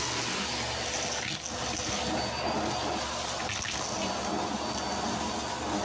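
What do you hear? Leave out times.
Vacuum cleaner running steadily while vacuuming a floor, with a few sharp clicks along the way.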